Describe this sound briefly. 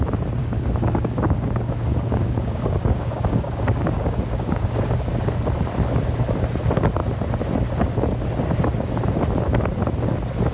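50-horsepower outboard motor running steadily at speed while towing a waterskier, with wind buffeting the microphone and water rushing past the hull.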